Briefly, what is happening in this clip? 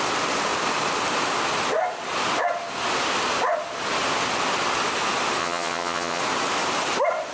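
Border Collie barking at the rain.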